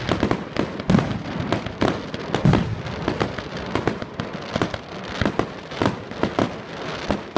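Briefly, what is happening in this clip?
Display fireworks: a few scattered pops and crackles.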